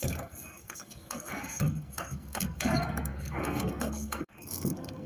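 Irregular metal clicks and knocks with some rubbing as a blender motor's field coil is pressed into the metal housing and seated around the armature.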